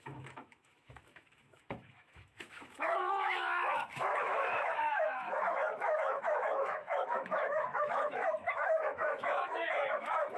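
Dog barking rapidly and without a break, starting about three seconds in, during guard-dog bite training; before that only a few faint knocks.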